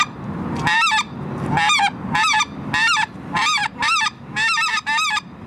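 Goose call blown in a run of about ten short honks, some in quick pairs, each note breaking sharply in pitch: the yodel of long-distance goose calling.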